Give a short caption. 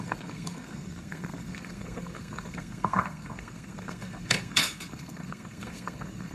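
Pot of tinola fish soup boiling with a steady bubbling.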